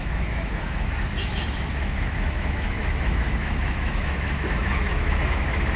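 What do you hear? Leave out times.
Heavy diesel engines running steadily, a dump truck and a tracked excavator at work, with road traffic passing.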